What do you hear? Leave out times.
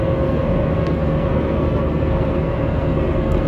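Steady road and engine noise inside a vehicle cruising on a highway, a low rumble with a steady whine running over it.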